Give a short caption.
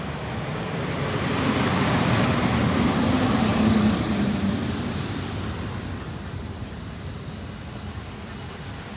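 PKP Intercity EP07 electric locomotive hauling passenger coaches past along the platform track.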